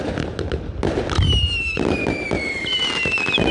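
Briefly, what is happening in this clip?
Fireworks display: a dense barrage of bangs and crackles.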